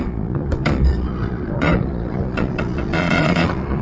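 Several sharp, separate clicks of a computer mouse button as the viewer program is worked, with a brief soft rustling noise about three seconds in.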